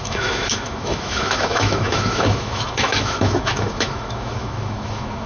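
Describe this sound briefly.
Small plastic clicks and taps as the parts of a Kato N gauge Class 800 model motor car are clipped back together by hand.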